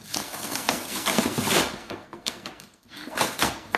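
A large cardboard box being pulled open by hand: cardboard scraping and rustling in two noisy stretches, with a brief pause about three seconds in.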